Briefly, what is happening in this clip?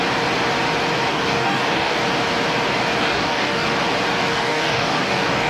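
Laser cutter at work cutting a wooden sheet: a steady rush of air from its exhaust fan and air assist.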